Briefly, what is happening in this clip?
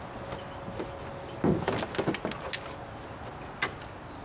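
Ratchet tie-down strap being unhooked and pulled off a crash-damaged car front end: scattered clicks and knocks of the metal ratchet and hooks against the plastic and metal body.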